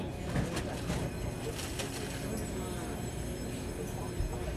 Fengyuan, Taichung - On the train